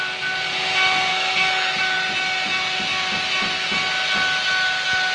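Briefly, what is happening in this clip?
DCK KMR04-12 electric wood router running at speed and cutting along a board's edge: a steady high motor whine with the hiss of the bit cutting the wood.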